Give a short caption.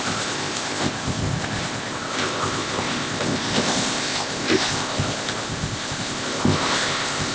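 Wind buffeting the microphone over the rush of waves along the hull of a Sadler 26 sailing yacht heeled under sail in a choppy sea, with a few short knocks now and then.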